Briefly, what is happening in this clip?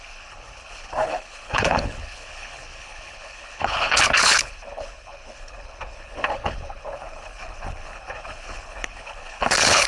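Water rushing and splashing past a heeled sailing dinghy's hull.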